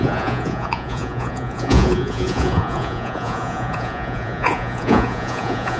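A person chewing a mouthful of a bread-wrapped beef hot dog, with scattered wet mouth clicks. A few louder low thumps come about one and a half seconds in and again near the end.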